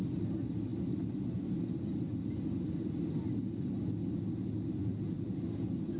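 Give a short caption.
Steady low rumble of an airliner's engines and rushing air, heard inside the passenger cabin during the descent to land.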